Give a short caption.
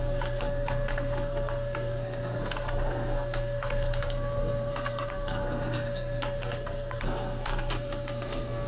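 Small irregular clicks and taps of fingers pressing and tucking a camera microphone wire into the plastic wire channel along a motorcycle helmet's lower edge. A steady hum runs underneath.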